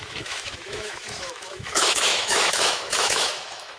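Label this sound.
handgun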